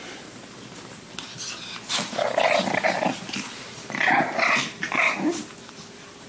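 Shih Tzu puppies growling in play, in two bouts of short growls: one about two seconds in and another about four seconds in.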